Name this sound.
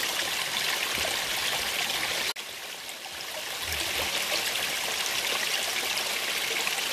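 stream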